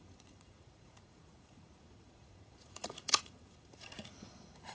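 A few light clicks and taps of small plastic toy dinosaur figures being handled, starting about three seconds in, the sharpest just after, with a few fainter ticks near the end.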